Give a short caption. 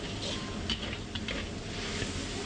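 Noodles sizzling in a large wok while a metal ladle stirs and scrapes them, with a few sharp clinks of the ladle against the wok.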